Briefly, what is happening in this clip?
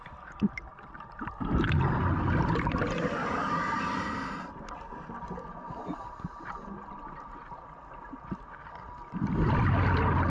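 A scuba diver's exhaled bubbles rushing from the regulator, heard underwater.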